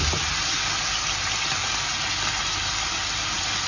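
Shrimp sizzling steadily in hot oil in a small frying pan, with a couple of light knocks just at the start.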